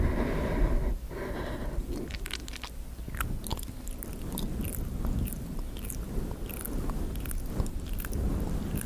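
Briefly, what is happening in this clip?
Fingers pulling and stretching fluffy fake cobweb fibre close to a microphone: soft rustling with many tiny crackles.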